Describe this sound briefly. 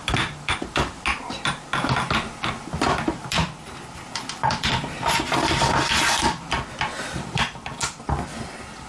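Handling and reassembly of a Hatsan Gladius bullpup air rifle: a string of sharp clicks and knocks from its parts being fitted and set down.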